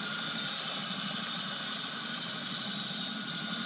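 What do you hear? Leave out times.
Large radio-controlled scale model Mil Mi-8 helicopter running on the ground at idle with its main rotor turning: a steady mechanical whine made of several high tones over a lower rumble.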